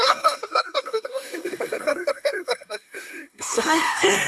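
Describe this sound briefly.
People laughing and calling out excitedly.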